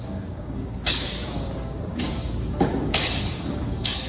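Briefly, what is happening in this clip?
Wooden bâtons clacking together as parries and ripostes are exchanged.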